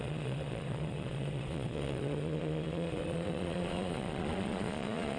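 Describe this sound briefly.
Sport bike engine under way on a race track.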